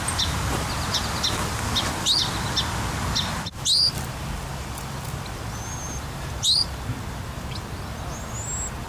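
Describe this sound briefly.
Small songbirds calling at a ground nest: a run of quick high chirps.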